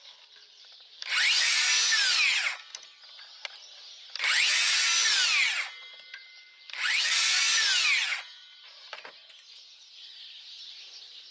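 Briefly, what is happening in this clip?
DeWalt DCS578 60V Flexvolt brushless circular saw triggered in short bursts through thin branches. Each time it spins up, cuts, and its electric brake pulls the blade quickly to a stop.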